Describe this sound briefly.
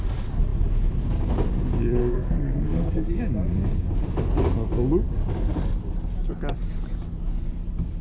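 Outdoor city background noise with a steady low rumble.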